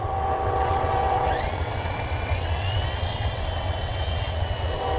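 Electric motor whine of a Blade mSR micro RC helicopter rising in pitch as it spools up about one and a half seconds in. It then holds a high steady whine that shifts in pitch as the helicopter lifts off and flies, over a low steady rumble.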